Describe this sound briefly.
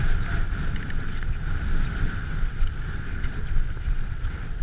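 Bicycle rolling fast over a rough, rocky track, tyres and frame rattling, with wind buffeting the handlebar-mounted microphone.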